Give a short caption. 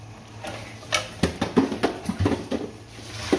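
Chana dal boiling in water in a large steel pot, bubbling steadily.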